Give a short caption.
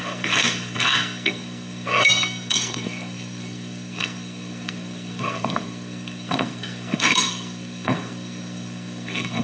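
Table knife scraping butter across a slice of bread and clinking against the plate, in scattered taps and scrapes.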